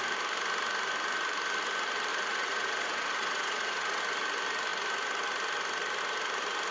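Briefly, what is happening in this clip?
A film projector running steadily.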